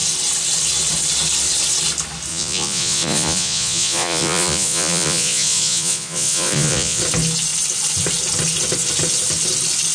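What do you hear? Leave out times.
Kitchen faucet running water onto a metal baking sheet in a stainless steel sink while the sheet is scrubbed with a sponge and moved about, with repeated short knocks and clanks of the pan against the sink.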